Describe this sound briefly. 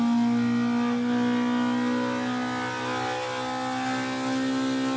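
Big-bore Polaris Pro R four-cylinder engine making a full-throttle dyno pull.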